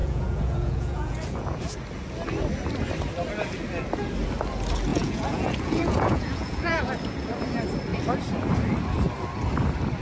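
Busy city street ambience: passers-by talking, traffic running and wind on the microphone.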